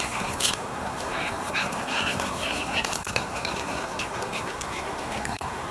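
A cat biting and chewing fresh cat grass: a quick run of crisp crunches and snaps of the blades, which thins out about three and a half seconds in.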